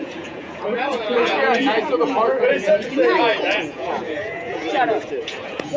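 Indistinct chatter of people talking, too unclear for words to be made out, with one sharp click near the end.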